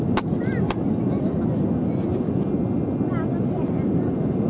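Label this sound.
voice and surf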